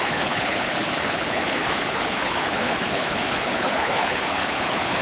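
Water pouring down a tall waterfall: a steady, even rushing noise.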